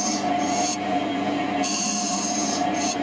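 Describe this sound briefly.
JIB W0903X wood lathe running with a steady motor hum while a cutter in a homemade pivoting sphere-turning jig hollows a spinning wooden bowl.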